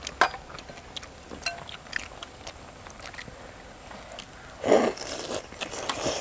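People eating: bites into crisp toasted baguette and chewing, with scattered small clicks, and a louder stretch of crunching about four and a half seconds in.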